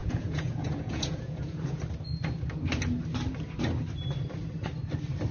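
Scattered light clicks and taps of a licence plate being handled and pressed against a car's rear plate mount, the sharpest a little over half a second in, over a steady low hum.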